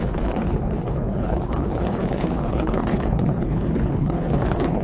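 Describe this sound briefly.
Soyuz 2.1a rocket's first stage, four strap-on boosters and the core stage, firing in ascent: a steady, deep rumble with most of its weight low down.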